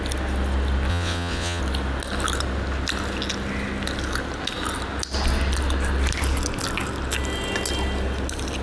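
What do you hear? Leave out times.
Close-miked eating: biting and chewing puri with mutton curry, full of irregular wet mouth clicks and smacks, over a steady low hum.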